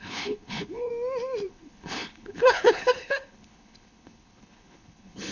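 A person whimpering and moaning in disgust at the taste of a snack being chewed: a wavering drawn-out moan about half a second in, a cluster of short whimpers around three seconds, with sharp breaths between, then quieter breathing.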